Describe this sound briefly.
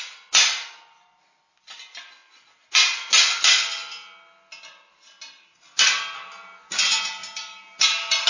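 A mallet striking the bent sheet-metal blades of a garden windmill wheel to straighten them.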